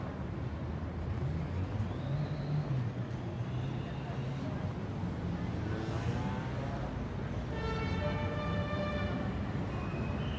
paris, avenue des champs-elysees, traffic
afternoon traffic with pedestrians and a police siren
international cityscapes - topographic field recordings and social ambiences
12 December 2009, ~13:00